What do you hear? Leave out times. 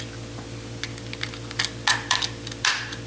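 Batteries being pressed one at a time into a plastic battery holder against its spring contacts: a run of irregular clicks and clacks.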